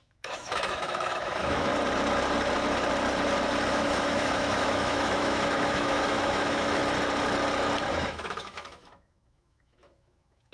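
Delta benchtop drill press switched on and running steadily for about seven seconds while a wooden insert blank is worked on it, then switched off and spinning down about seven and a half seconds in.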